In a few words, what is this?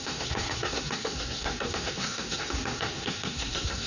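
frying pan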